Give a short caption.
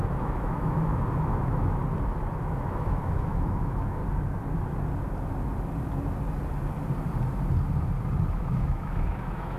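A car driving through city streets, heard from the moving car: a steady low rumble of road and engine noise.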